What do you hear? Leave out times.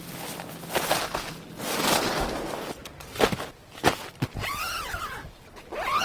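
Camping gear being handled while a tent camp is set up: rustling fabric, a zipper, and several sharp clicks.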